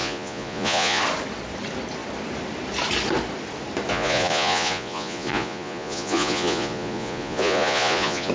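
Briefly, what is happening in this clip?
Shallow floodwater being bailed off a tiled floor with a plastic scoop and tipped into a plastic bucket.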